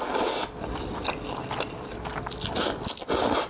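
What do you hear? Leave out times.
Close-miked eating sounds.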